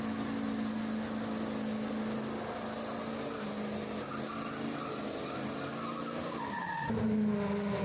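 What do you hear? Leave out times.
Pickup truck engine running hard at high revs under load in a truck pull, tyres spinning on wet pavement.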